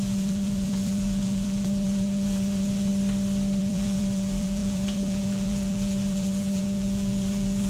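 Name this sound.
hum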